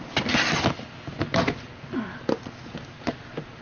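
Plastic reptile tubs being handled: scattered knocks, clatters and short scrapes as a tub is moved and opened, the loudest knock about one and a half seconds in.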